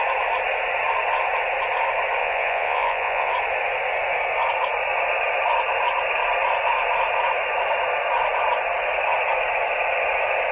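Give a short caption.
Radio receiver hiss from a 10 GHz CW station, confined to a narrow middle band of pitch, with a faint keyed Morse tone coming and going through the noise: a weak signal received by rain scatter off storm cells.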